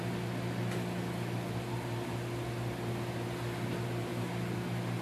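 A steady low motor hum with an even hiss over it, unchanging throughout.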